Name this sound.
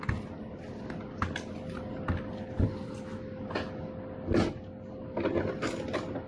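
ratchet wrench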